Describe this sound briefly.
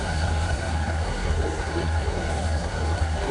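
An engine idling, heard from inside a car: a steady low drone with a constant higher hum over it.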